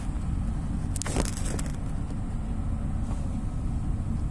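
A few sharp metal clinks of hand tools and bolts during work on a car's lower ball joint, about one to one and a half seconds in, over a steady low rumble.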